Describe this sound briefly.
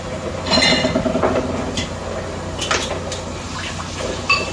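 Dishes and utensils clinking and knocking against each other in a kitchen sink, with several sharp clatters.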